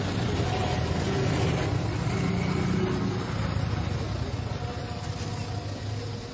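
A steady low rumble with a noisy hiss over it, swelling a little about two to three seconds in and easing slightly near the end.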